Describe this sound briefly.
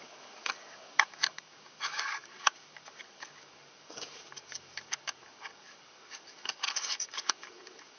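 Plastic pieces of a Twist Ball spherical puzzle being slid and snapped into place by hand: irregular small plastic clicks and short scraping rubs.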